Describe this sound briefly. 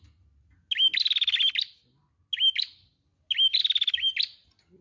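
A female prenjak calling over and over.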